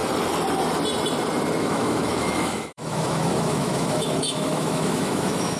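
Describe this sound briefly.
Street traffic, motorcycles and cars passing in a steady mixed rumble.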